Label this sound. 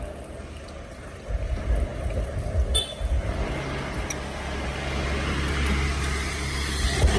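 motorcycle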